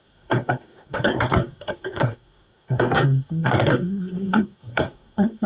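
Threaded caster stem being screwed into a plastic utility-cart leg: a scatter of clicks and knocks, then a long low creaking grind as it turns about halfway through, and a shorter one near the end.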